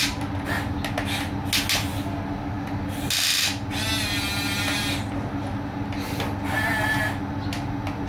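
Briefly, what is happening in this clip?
Huina 1550 RC excavator's small electric motors and gearboxes whirring with a steady hum as it works its arm and bucket in sand.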